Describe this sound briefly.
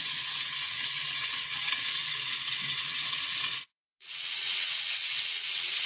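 Ridge gourd, potato and green chillies sizzling in hot oil in a kadai, with a steady hiss.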